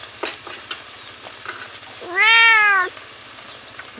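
A cat meows once, about two seconds in: a single drawn-out call of under a second that rises and then falls in pitch.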